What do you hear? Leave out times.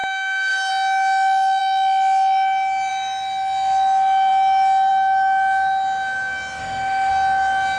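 Federal Signal 2001-SRN rotating outdoor warning siren sounding a steady, unchanging tone, loud throughout, swelling and fading a little as the horn turns.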